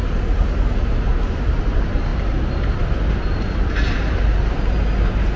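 Steady low rumble of city street traffic, with a short hiss about three and a half seconds in.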